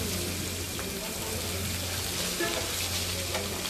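Hilsa (ilish) fish slices sizzling in shallow oil on a large flat iron pan, with a steady hiss and a low hum underneath. A metal spatula clicks against the pan a few times as the pieces are turned.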